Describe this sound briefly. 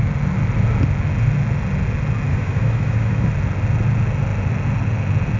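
Steady low engine drone that holds an even pitch.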